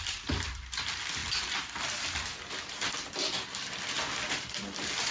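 Paper booklets and packaging rustling and crinkling as they are handled, with a few soft thumps near the start.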